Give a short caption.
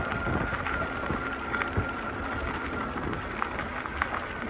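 Fat-tyre electric bike rolling along a gravel road: steady crunch and rumble of the tyres on loose gravel with wind noise on the microphone and small knocks from the bumps.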